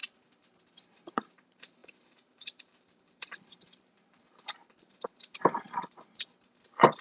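Chef's knife chopping minced scallions on a wooden cutting board: quick, irregular taps of the blade on the board, with a few louder knocks in the second half.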